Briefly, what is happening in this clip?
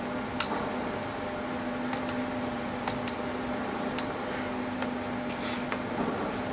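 Light, irregular clicks and taps, about a dozen, from the power adapter's cable being flexed and wiggled at the Imax B6 charger's DC barrel jack to test a repaired intermittent connection, over a steady low hum.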